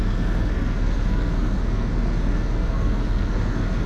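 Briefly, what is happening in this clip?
Helicopter in cruising flight heard from inside the cabin: a loud, steady drone of rotor and engine.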